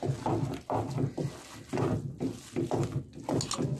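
Wooden spoon stirring and scraping thick semolina halwa with dry fruits around a metal pan, in strokes about twice a second, with a few sharper knocks near the end.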